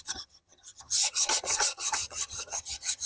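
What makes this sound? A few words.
sandpaper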